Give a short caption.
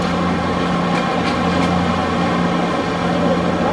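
Steady low drone of boat engines running on the river, with a constant hum and a few faint clicks.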